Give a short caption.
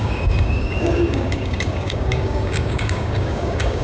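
Small clicks and taps of metal bolts, a nut and a coil spring being handled and fitted against wooden parts.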